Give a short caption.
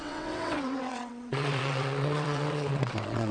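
Toyota Hilux rally-raid race truck driven hard on a dirt track, its engine note repeatedly climbing and dropping through shifts and throttle lifts.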